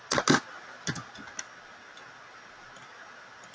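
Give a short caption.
Computer keyboard keystrokes.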